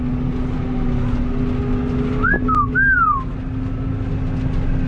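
Steady drone of a Puma tractor's engine heard inside the cab. About halfway through comes a person's whistle: two short notes, each rising and then falling.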